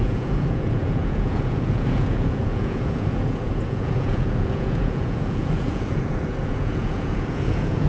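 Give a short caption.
Steady road and engine noise heard inside a moving car's cabin.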